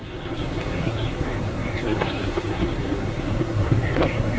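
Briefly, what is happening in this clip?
Outdoor ambience.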